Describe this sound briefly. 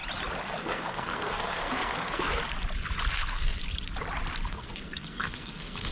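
Water splashing as an open-top lift net is hauled in by its rope through a shallow dam.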